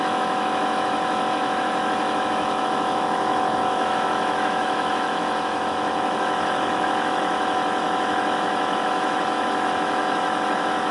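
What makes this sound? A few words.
air compressor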